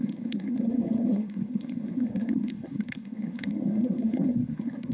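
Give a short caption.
Underwater sound picked up by a camera in its housing over a coral reef: a steady muffled low rumble of moving water, with many sharp clicks and crackles scattered through it.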